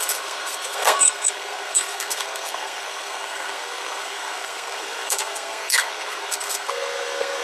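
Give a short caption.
Kitchen handling sounds: scattered sharp clicks and knocks of a knife and dishes against a wooden cutting board and the counter, in several clusters, with a steady low hiss behind.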